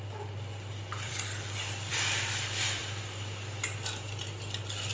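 A steel ladle stirring sugar syrup in a stainless steel pan, scraping and clinking against the metal now and then, with a stretch of denser scraping about two seconds in. A steady low hum runs underneath.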